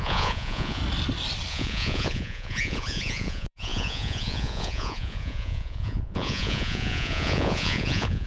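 Arrma Outcast 4S RC monster truck being driven hard: its brushless motor whines, rising and falling in pitch with the throttle, over a steady low rumble. There is a brief dropout about three and a half seconds in.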